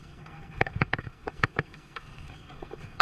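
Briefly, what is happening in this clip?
Mountain bike rolling fast down a rocky dirt trail: tyres running over loose dirt and stones, with frequent sharp knocks and rattles as the bike goes over bumps.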